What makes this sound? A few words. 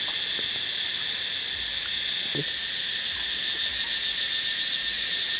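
insects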